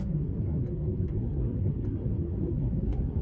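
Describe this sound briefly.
Steady low rumble inside the cabin of a Boeing 737-800 taxiing, its CFM56-7B engines at idle and its wheels rolling on the taxiway, with a few faint ticks from the cabin.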